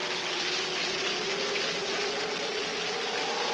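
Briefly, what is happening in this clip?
Hurricane wind howling: a loud, steady rush with a whistling tone that slowly rises in pitch.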